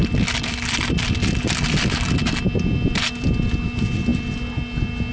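Plastic packaging bag crinkling and rustling as a nylon chest-mount strap harness is pulled out and handled, with light knocks from the straps and clip, over a faint steady hum. The crinkling is densest in the first half and ends with a sharp rustle a little past the middle.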